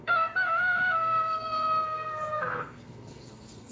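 Rooster crowing: one long cock-a-doodle-doo, a short rising start then a long held note that falls off at the end, about two and a half seconds.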